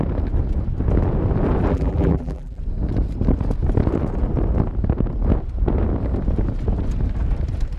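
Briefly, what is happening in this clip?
Wind buffeting the microphone of a helmet-mounted GoPro while a Santa Cruz Bronson mountain bike is ridden over rough singletrack. Tyre noise runs throughout, with a constant chatter of quick irregular knocks and rattles from the bike.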